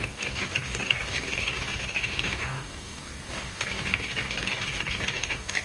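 Manual office typewriter being typed on rapidly, a dense run of key clacks that stops for about a second near the middle and then starts again. It sits over the steady hiss, high whine and low hum of an old optical film soundtrack.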